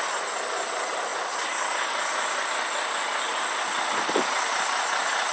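Steady running noise from a vehicle engine, even and unbroken throughout.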